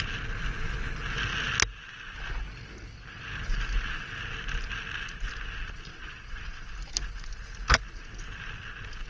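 Wind rushing over a helmet-mounted camera's microphone and the bike rattling over a dirt trail during a fast mountain-bike descent, with two sharp knocks, one about one and a half seconds in and one about seven and a half seconds in.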